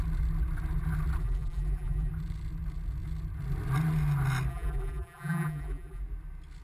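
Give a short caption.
Engine of a tube-frame drift buggy running steadily, heard from an onboard mount.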